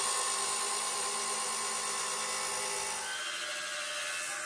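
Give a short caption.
Electric abrasive cut-off saw grinding through a steel plate: a steady, loud whine from the spinning disc.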